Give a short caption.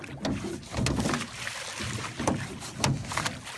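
A child rowing a small rowboat: oars splashing in the water and knocking against the boat in uneven strokes.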